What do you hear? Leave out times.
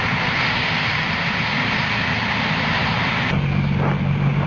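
AH-64 Apache helicopter's engines and rotor running.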